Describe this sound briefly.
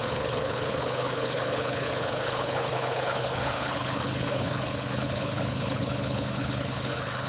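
Walk-behind fodder reaper's small petrol engine running steadily under load as the machine mows tall grass.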